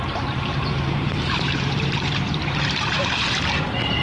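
Pond water sloshing and trickling as men wade and handle a fishing net, with a steady low hum underneath.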